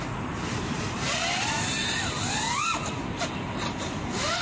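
GEPRC Mark5 5-inch FPV quadcopter's brushless motors whining overhead, the pitch climbing as the throttle is punched in the middle and cutting off sharply about three seconds in, then climbing again near the end.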